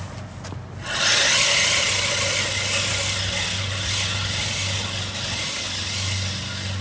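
American Lawn Mower Company 1815-18 push reel mower being pushed through tall grass. Its spinning reel blades cutting the grass set up a steady whirring hiss that starts about a second in and slowly fades as the mower moves away.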